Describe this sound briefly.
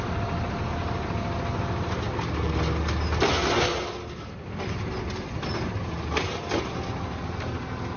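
Natural-gas automated side-loader garbage truck idling at the curb while its hydraulic arm grabs, lifts and dumps a recycling cart.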